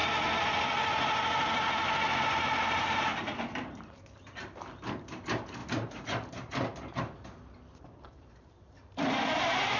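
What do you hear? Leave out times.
1932 Chevrolet truck's inline-six engine being cranked over by its starter.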